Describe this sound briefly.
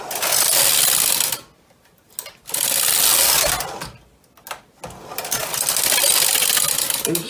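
Brother 260 double-bed knitting machine.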